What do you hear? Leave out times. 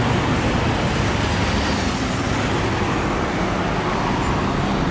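Road traffic passing close by.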